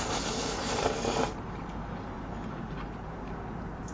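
A person slurping instant cup-ramen noodles, one long slurp that stops about one and a half seconds in.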